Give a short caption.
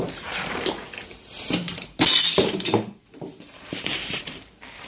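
Repeated thuds, knocks and clatters of bottles and plastic containers being flipped and landing on a stone kitchen countertop. Several louder sounds with a pitch to them come in between.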